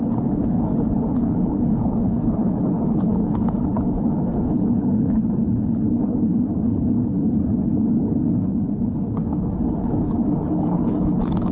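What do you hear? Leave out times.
Steady low rush of wind and road rumble on a bicycle-mounted camera's microphone while riding, with a few faint clicks and knocks scattered through it.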